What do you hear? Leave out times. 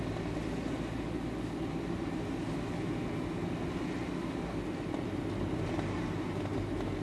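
Car engine and road noise heard from inside the cabin, a steady hum while driving at low speed.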